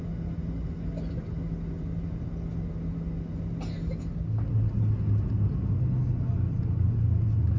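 Cabin drone of a Boeing 737-800's CFM56 engines as the airliner taxis. About halfway through the hum drops lower and grows louder.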